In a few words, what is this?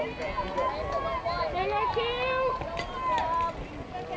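softball bat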